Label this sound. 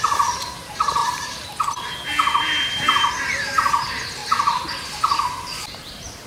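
bird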